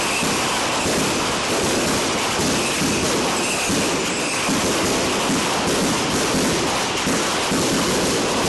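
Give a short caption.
Dense, unbroken barrage of fireworks: aerial bursts and a ground fountain crackling and banging continuously, loud throughout.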